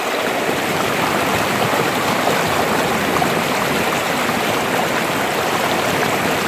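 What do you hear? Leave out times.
Muddy river in flood after heavy rain, rushing fast and carrying branches.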